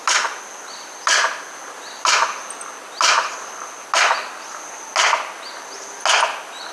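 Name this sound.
wedge hammering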